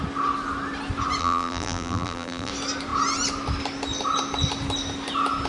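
Wild birds calling: one repeats a short, rasping call about once a second while others give high chirps and whistles, with a cluster of sharp clicks about halfway through and a steady low hum underneath.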